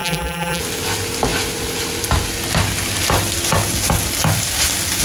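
Slotted spatula stirring fried rice in a nonstick frying pan over a steady sizzle of frying, knocking against the pan in sharp taps about twice a second from one and a half seconds in.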